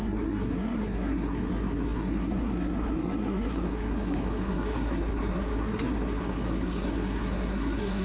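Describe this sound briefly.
Bobcat E10 mini excavator's diesel engine running steadily at working speed while the bucket digs into the hillside, with a few faint light clicks scattered through.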